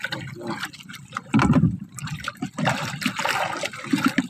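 Wet fishing net being hauled by hand over the side of a small boat, water splashing and trickling off it, with a thump on the hull about one and a half seconds in.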